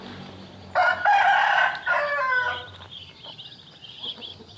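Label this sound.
rooster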